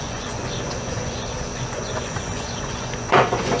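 Outdoor ambience with a steady, high-pitched insect drone. A single sharp knock comes a little over three seconds in, followed by a brief muffled noise.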